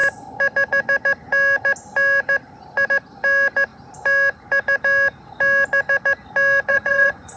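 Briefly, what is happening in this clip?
Morse code (CW) from an Elecraft KX2 transceiver on the 30-metre band: a steady tone of about 600 Hz keyed rapidly into dots and dashes.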